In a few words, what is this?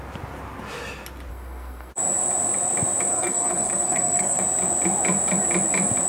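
lathe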